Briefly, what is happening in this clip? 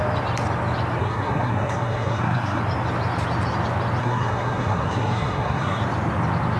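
Outdoor trackside ambience: a steady low hum under even background noise.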